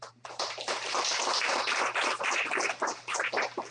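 Small audience applauding: a short round of clapping that starts about half a second in, is fullest through the middle and thins out near the end.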